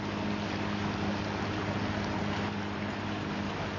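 Small two-stroke outboard motor running at a steady cruising speed, a constant low drone under a rush of wind and water.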